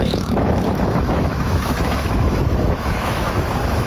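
Wind buffeting the microphone on a moving motorcycle: a loud, steady, gusty rumble, with the ride's road and engine noise mixed in.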